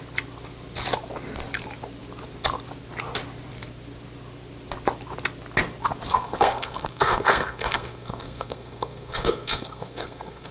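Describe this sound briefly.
Close eating sounds of steamed snow crab: crab shells cracking and crunching as legs are broken and the meat is pulled out, with chewing.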